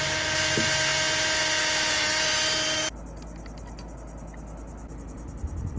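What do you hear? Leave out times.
Milwaukee cordless drill running at a steady speed, boring the marked hole through a copper clevis pin held in a bench vise.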